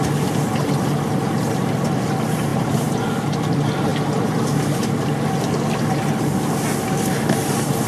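Motorboat engine running steadily, heard on board as an even, low hum with no changes in speed.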